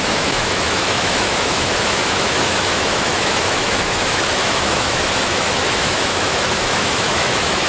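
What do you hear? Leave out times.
Water rushing steadily over the tiered limestone cascades of a waterfall, an even, unbroken sound of falling water.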